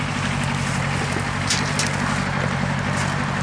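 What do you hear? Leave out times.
A steady low machine hum under a faint background hiss.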